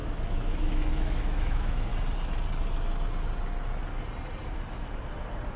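City bus pulling away from the kerb, its engine rumble loudest about a half to one and a half seconds in and then fading, with cars and a taxi driving past close by.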